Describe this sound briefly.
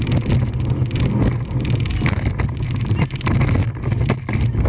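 Speedboat engine running at high speed under a loud, steady roar of wind and water rushing past the open cockpit, with wind buffeting the microphone.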